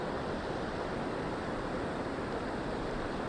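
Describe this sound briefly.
Surf breaking and washing up the beach in a steady rush, with wind on the microphone.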